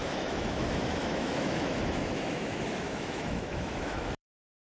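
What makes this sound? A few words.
ocean surf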